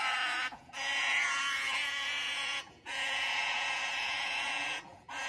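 A bound pig squealing in long, high, sustained screams, four in a row with short gasps between them, as it is stuck with a spear and killed as a sacrifice.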